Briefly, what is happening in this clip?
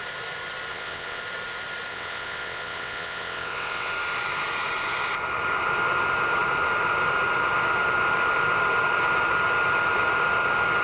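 54 mm model turbojet engine running steadily at about 85,000 rpm.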